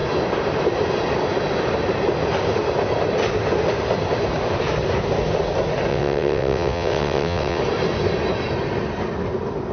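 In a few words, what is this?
freight train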